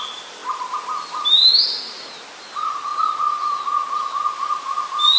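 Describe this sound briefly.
Oriental magpie robin singing.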